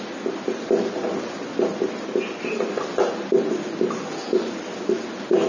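Whiteboard marker writing on a whiteboard: a run of short, irregular strokes and small taps as letters are written.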